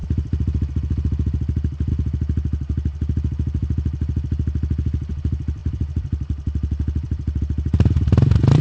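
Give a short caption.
Honda Trail 125 (CT125) single-cylinder engine running through a Yoshimura Race Straight Cyclone straight-through full exhaust, idling steadily.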